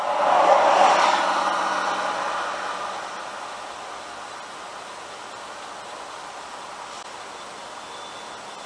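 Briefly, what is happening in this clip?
Steady road and tyre noise of a car driving along a highway behind a truck, heard from inside.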